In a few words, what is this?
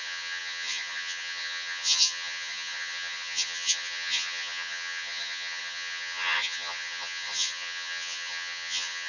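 bolts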